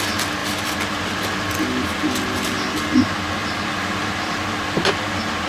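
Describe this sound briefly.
Steady mechanical hum of a running machine.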